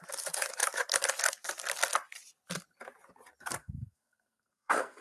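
Packaging of a box of football trading cards being torn open: dense crinkling and tearing for about two seconds, then scattered clicks and a dull thump about four seconds in as the box and cards are handled.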